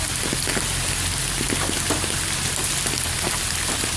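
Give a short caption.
Steady rain falling: a constant hiss with many separate drops ticking, over a low rumble underneath.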